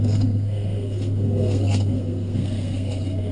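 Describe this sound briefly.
Snow shovel scraping and digging packed snow around a stuck car's wheel in irregular strokes, over a steady low hum.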